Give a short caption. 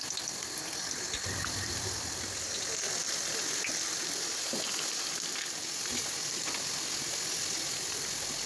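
Leftover-rice vadas deep-frying in hot oil: a steady bubbling sizzle, dotted with frequent sharp pops and crackles.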